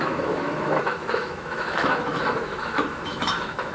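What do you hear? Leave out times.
Blacksmith's tongs and a hot steel billet clinking and scraping against the forge and anvil, a scattering of sharp metal clicks and knocks over the steady rush of the forge fire.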